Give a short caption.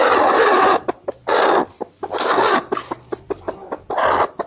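Broody hen clucking in a quick, steady run of short calls.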